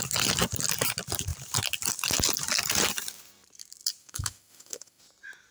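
Crinkling and rustling of a Doritos chip bag being handled, dense crackling for about three and a half seconds, then only a few scattered faint clicks.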